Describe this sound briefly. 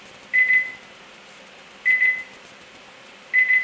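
PS134 Pro air-conditioning service station beeping.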